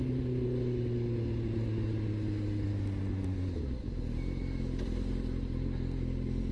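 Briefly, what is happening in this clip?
Kawasaki Z750R's inline-four engine slowing down.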